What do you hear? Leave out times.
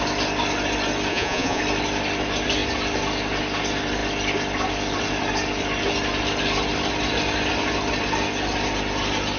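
Aquarium submersible pump running steadily: water trickling and splashing over a steady motor hum.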